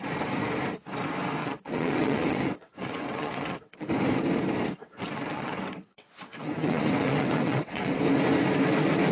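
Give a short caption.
Mini metal lathe running under power, its spindle driving the lead screw through a change-gear train while it cuts a 16 TPI screw thread, with a steady mechanical whirr.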